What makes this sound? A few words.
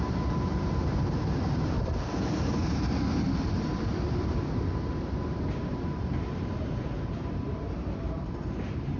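freight train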